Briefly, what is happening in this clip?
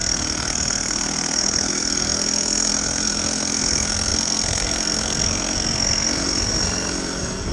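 1969 Solex 3800 moped's small 49 cc two-stroke engine running under way with a steady buzz.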